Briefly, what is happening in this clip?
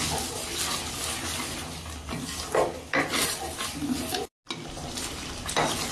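A steel spoon stirring thick spinach gravy in a steel pan, with repeated clinks and scrapes of metal against the pan. The sound breaks off abruptly several times.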